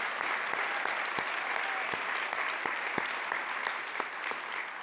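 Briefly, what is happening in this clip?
Audience applauding.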